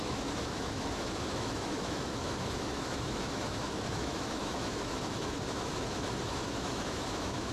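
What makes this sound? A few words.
stream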